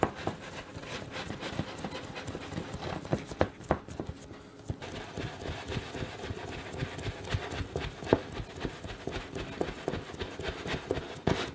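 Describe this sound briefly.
Fingers pressing and pinching tart dough into a fluted metal tart tin, heard close up: a busy run of many short soft taps and squishes.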